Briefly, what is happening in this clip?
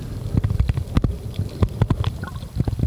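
Muffled underwater sound from a camera held under water.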